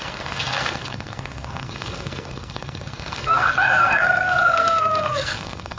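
A rooster crowing once, one long drawn-out crow of about two seconds that starts a little past the middle and falls slightly at its end.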